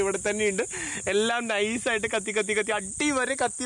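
A man talking, with a steady high-pitched chirring of insects behind him.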